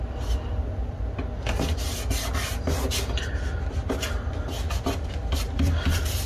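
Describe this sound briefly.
Hands rubbing and pressing down paper glued onto a manila file folder.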